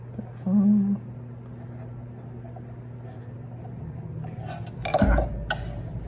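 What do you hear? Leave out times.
Graphite pencil sketching lightly on drawing paper over a steady low hum.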